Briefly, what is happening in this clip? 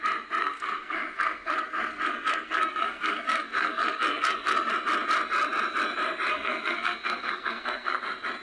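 F-scale model steam locomotive chuffing in a fast, even rhythm as it runs past.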